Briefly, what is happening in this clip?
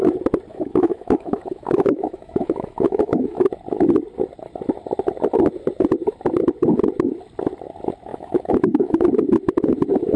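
Underwater gurgling of scuba divers' exhaled regulator bubbles, heard through a submerged camera.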